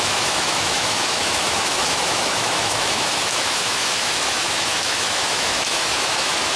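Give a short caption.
Heavy rain falling steadily in a thunderstorm: a dense, even hiss with a few sharper drops ticking through it.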